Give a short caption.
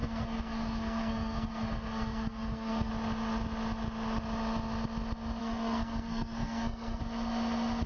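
A Suzuki GSX-R600's inline-four engine runs at a steady cruise and slowly gains revs, with wind and road noise underneath.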